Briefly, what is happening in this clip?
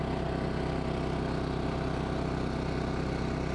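Walk-behind snowblower's engine running steadily under load as the machine clears snow, its pitch holding even throughout.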